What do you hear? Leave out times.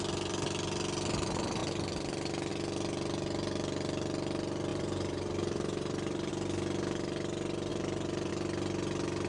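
Small boat's motor running steadily at cruising speed, an even drone without change of pitch, over the rush of water along the hull.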